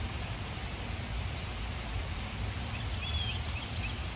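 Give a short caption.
Steady rushing outdoor noise with a low rumble, and a few short high bird chirps.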